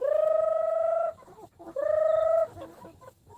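Chicken giving two long, loud, held calls, the first rising into a steady pitch and lasting about a second, the second shorter and starting about one and a half seconds in.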